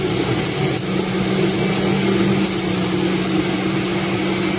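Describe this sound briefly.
Electric centrifugal juicer running steadily with a motor hum and a high whine while celery is pressed down its feed chute.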